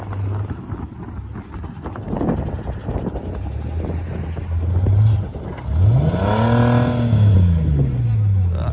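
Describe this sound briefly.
Jeep Wrangler TJ engine revving hard under load on a tow strap, straining to pull a stuck semi truck out of snow and failing. It comes in three long pulls, each climbing in pitch and falling back.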